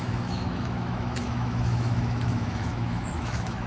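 A steady low mechanical hum with a faint overtone, under even background noise.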